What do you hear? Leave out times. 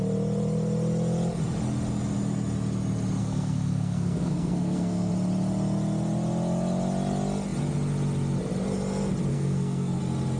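A motor vehicle's engine running under way.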